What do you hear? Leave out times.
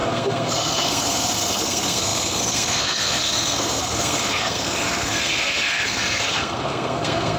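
Homemade engine-driven circular saw bench ripping leucaena (lamtoro) logs into boards. The engine runs steadily under the hiss and rasp of the blade cutting through the wood, which swells and eases as each log is pushed through.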